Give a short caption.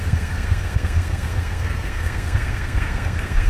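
Low, muffled rumble with light, irregular knocks, picked up by a cased action camera riding a moving chairlift chair.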